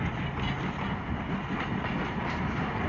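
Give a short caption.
Railroad passenger coaches and a caboose rolling past close by: a steady rumble of steel wheels on rail.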